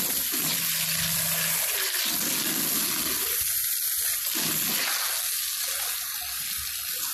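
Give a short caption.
Water from an outdoor brass tap gushing and splashing onto a car battery and the concrete drain below.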